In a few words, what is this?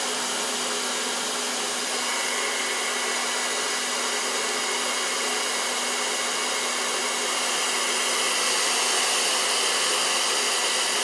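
hair dryer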